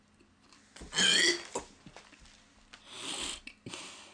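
A man gagging after swallowing a cricket: one loud, short retching heave about a second in, then two quieter breathy sounds.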